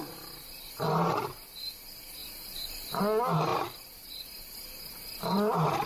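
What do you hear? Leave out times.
Lion roaring.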